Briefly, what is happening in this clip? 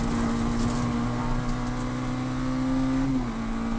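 Peugeot 106 rally car engine heard from inside the cabin, pulling hard down a straight.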